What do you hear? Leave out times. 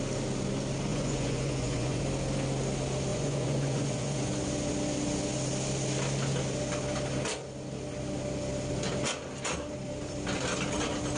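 Sumitomo S265 excavator's diesel engine running steadily under load, with a whine that comes and goes as the hydraulics work the arm and bucket.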